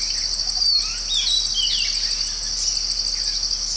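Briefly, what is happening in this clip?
Wild birds calling from the trees.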